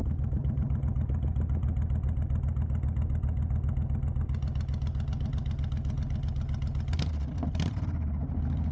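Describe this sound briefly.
Honda Fury's V-twin running through a Cobra Speedster Swept exhaust while riding: a steady, deep exhaust note.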